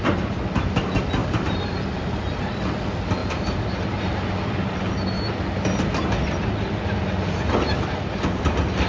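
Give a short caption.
Demolition machinery working a rubble pile: irregular metal clanks, knocks and scraping from an excavator moving concrete and scrap metal, over a steady engine hum and rumble.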